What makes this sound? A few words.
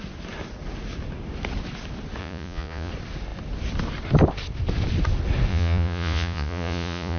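skiing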